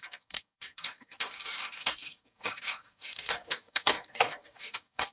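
Thin metal foil shield being peeled by hand off the back of a laptop LCD panel: irregular crinkling and crackling in short bursts.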